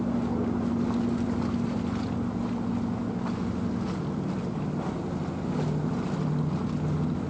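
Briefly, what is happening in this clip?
Low, steady drone of a ship's engine, with wind on the microphone.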